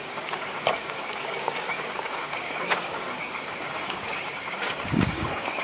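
An insect chirping steadily and evenly, about three short high chirps a second, with a few faint clicks and a low thump about five seconds in.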